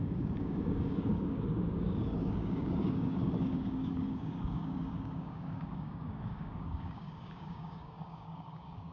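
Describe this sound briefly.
Road traffic.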